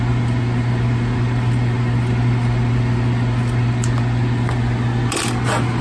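Small thread snips clipping the excess fabric from a knee pad, heard as a few faint clicks over a steady low hum, with a louder click about five and a half seconds in as the pad is handled.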